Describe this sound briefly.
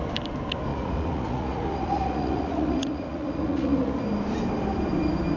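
Sotetsu 10000 series electric train running, heard from inside the car: its Mitsubishi IGBT-VVVF inverter and traction motors whine with several tones sliding in pitch over the steady rumble of the wheels on the rails, with a few sharp clicks.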